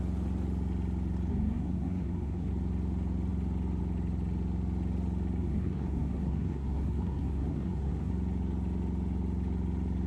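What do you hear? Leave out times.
Kubota compact tractor's diesel engine running steadily.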